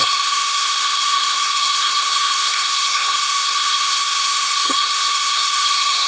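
Ender 3 3D printer's fans and mechanism played back sped up: a steady high whine over a hiss, with a faint click about two and a half seconds in and another about four and a half seconds in.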